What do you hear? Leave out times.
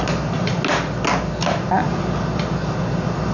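Kitchen containers handled on a counter.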